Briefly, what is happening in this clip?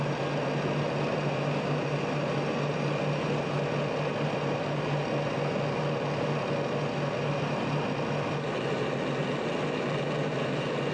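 Milling machine's motor and gearhead running steadily, with several steady tones over a mechanical hum.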